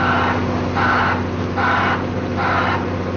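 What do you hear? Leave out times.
Heavy diesel construction machinery running steadily.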